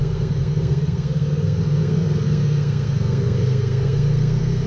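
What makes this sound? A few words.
UTV engine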